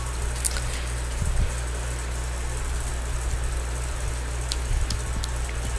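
Steady low hum and hiss of room tone, with a few faint clicks and soft low bumps.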